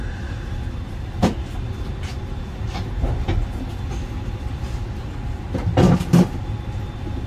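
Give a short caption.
Light-rail car standing at an underground platform, its equipment giving a steady low hum.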